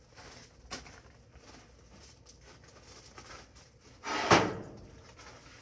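Cast iron skillet being handled on a hot gas grill: a light knock, then one loud metal clank about four seconds in.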